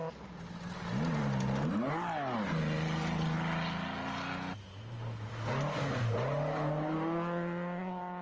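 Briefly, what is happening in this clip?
Historic rally cars, among them a Volvo 240 and a Ford Escort, passing one after another at speed on a gravel stage. Each engine revs hard, its pitch rising and falling with gear changes and lifts, over the rush of tyres on loose gravel, with brief dips between cars.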